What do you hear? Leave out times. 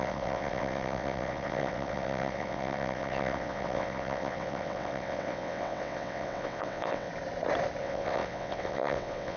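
Nissan Patrol's engine running at low revs as the SUV crawls over muddy, snowy ground, with a few sharp clicks.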